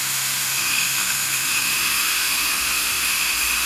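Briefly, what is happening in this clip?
Oscillating electric toothbrush running with a steady buzz as its round head scrubs loose surface rust from a rusty steel grip frame.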